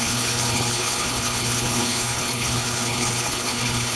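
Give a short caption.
2010 ICP Tempstar heat pump running in its defrost cycle: a steady low hum with a broad hiss over it, unchanging throughout.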